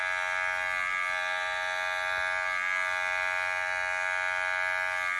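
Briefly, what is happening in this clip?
Electric pet hair clipper running steadily as it is drawn over a cat's fur.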